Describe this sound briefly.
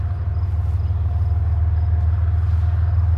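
Low, steady rumble of an approaching freight train's diesel locomotive, growing slowly louder, with crickets chirping faintly.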